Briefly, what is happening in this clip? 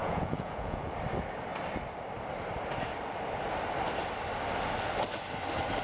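KiHa 183 series diesel express train passing close by: engines running and wheels clacking over the rail joints.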